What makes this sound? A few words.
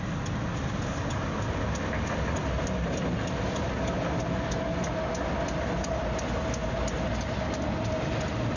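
freight train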